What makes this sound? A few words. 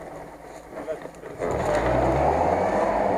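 car engine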